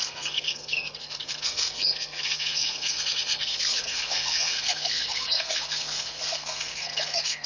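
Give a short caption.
Many birds chirping and calling over one another in a dense, busy chorus, with insect sounds mixed in, over a faint steady low hum.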